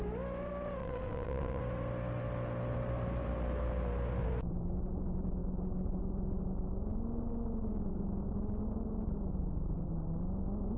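Chameleon FPV quadcopter's electric motors whining as it flies, the pitch rising and falling with the throttle. About four and a half seconds in, the sound abruptly turns duller and lower-pitched.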